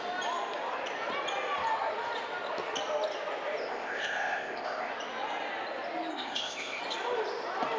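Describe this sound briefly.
A basketball bouncing on a hardwood gym floor under steady crowd chatter.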